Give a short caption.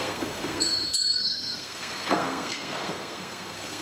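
People rising from wooden church pews and shuffling, with scattered knocks, thuds and footsteps over a steady hiss of room noise in a large hall.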